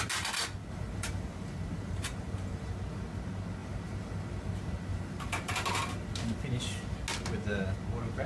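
Stainless steel trays and a wire rack clinking and clattering against a stainless steel counter: a quick run of metal clinks at the start, a few single clicks, and another run of clinks about five and a half seconds in. A steady low hum runs underneath.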